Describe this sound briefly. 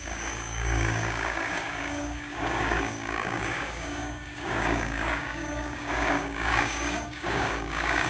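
SAB Raw Piuma 700-class electric RC helicopter on 12S with a Scorpion 4035-560KV motor, flying fast passes. Its main-rotor noise rises and falls again and again as it passes, over a steady high-pitched whine.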